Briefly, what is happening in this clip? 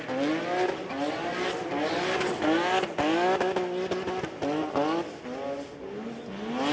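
A drift car's engine revving hard again and again, its pitch climbing with each burst of throttle, over the hiss and squeal of rear tyres spinning and sliding on tarmac.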